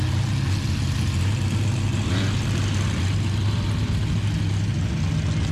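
An engine running steadily at idle: a low, even hum that neither rises nor falls.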